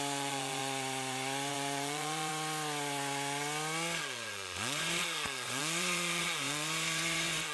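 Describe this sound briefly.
Chainsaw cutting through a dead tan oak trunk.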